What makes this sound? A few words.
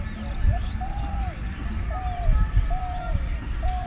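bird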